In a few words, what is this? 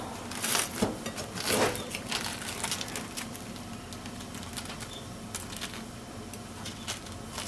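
bread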